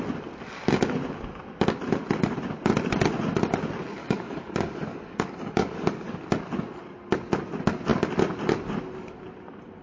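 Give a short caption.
Aerial fireworks going off: a dense, irregular run of bangs and crackles from bursting shells, one after another without a break.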